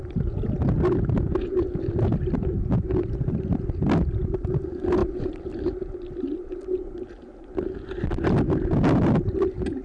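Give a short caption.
Muffled underwater sound from a camera submerged in a shallow stream: churning, gurgling water with a steady low hum, broken by frequent knocks and thuds as hands, feet and the camera bump against rocks and sand.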